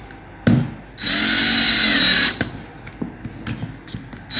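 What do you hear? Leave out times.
Milwaukee M18BPD 18-volt brushed cordless drill test-run after a new armature and brushes were fitted.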